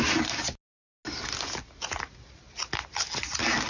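Clear plastic photocard sleeve pages in a ring binder being turned and handled: irregular crinkly rustles and small clicks. The sound drops to dead silence for about half a second around a second in, then the rustling and clicking return more sparsely.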